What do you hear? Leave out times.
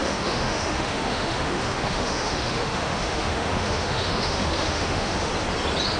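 A rainforest stream flowing with a steady rush.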